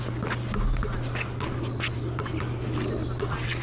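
Basketball being dribbled on a hard court: a string of sharp, irregularly spaced bounces over a steady low hum.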